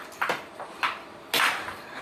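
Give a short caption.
Air hockey rally.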